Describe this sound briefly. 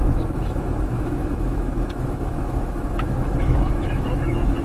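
Car engine and tyre noise heard from inside the cabin while driving, a steady low rumble with a few faint ticks.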